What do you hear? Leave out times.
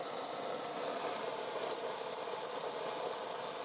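Garden hose spraying water into a pond: a steady hiss with no breaks.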